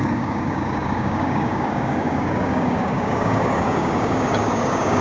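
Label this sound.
truck engine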